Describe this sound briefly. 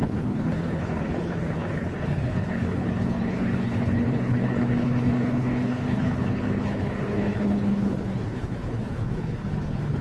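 Alfa Romeo MiTo Cloverleaf's four-cylinder turbo engine under load on track, its note holding and climbing through the revs and dropping back at gear changes.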